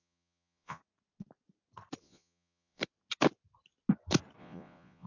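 About a dozen irregular short knocks and clicks, cut off sharply between each, with a brief stretch of faint rustling noise past the middle, coming through a video call's audio.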